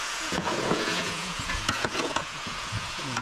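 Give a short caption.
Food sizzling as it fries and is stirred, with a steady hiss and sharp knocks from the stirring utensil hitting the pot, several times.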